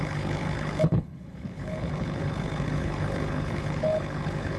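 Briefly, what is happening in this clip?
Machine-gun fire from M1 Abrams tanks on a live-fire range: short bursts.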